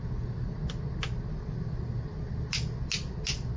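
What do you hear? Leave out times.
A paintbrush being tapped to flick spatters of watercolour paint onto the paper.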